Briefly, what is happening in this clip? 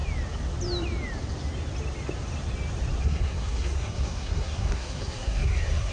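Wind rumbling on the microphone while birds give several short, falling chirps.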